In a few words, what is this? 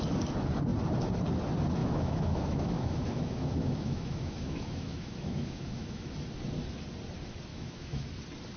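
chewing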